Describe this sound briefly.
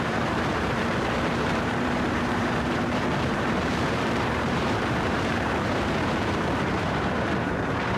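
Snowmobile running at trail speed with a dense rushing noise.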